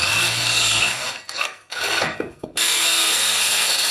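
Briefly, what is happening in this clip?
Cordless drill boring into the wall in two runs.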